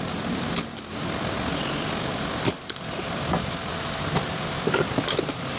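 Sharp clicks and snaps of a spring-loaded desoldering pump and soldering tools working a transistor's leads free of a circuit board, several in all and closest together near the end, over a steady background hum.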